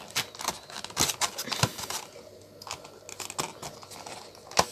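Thin clear plastic tub crinkling and clicking as it is handled, a run of sharp crackles that thins out after about two seconds.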